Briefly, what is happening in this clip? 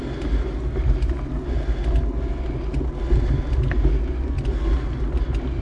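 Mountain bike riding on a dirt trail, heard through a ride-mounted microphone: a steady low rumble of wind buffeting the mic and tyres rolling on dirt, with scattered clicks and rattles from the bike.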